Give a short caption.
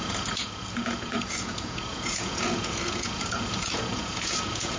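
Scattered light clicks, taps and rubbing as a glitter-coated tumbler is handled and turned while a vinyl decal is smoothed onto it by hand.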